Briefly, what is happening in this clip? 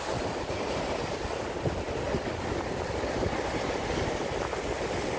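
Sea waves breaking over rocks and concrete tetrapods: a continuous rushing surf that swells and eases as each wave comes in and washes back.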